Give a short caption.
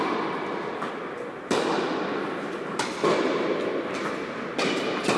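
A tennis rally: the ball struck by rackets and bouncing on the hard court, about ten sharp knocks at irregular intervals, each echoing in the large indoor hall.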